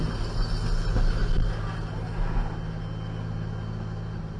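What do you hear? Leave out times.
A car crashing off the road.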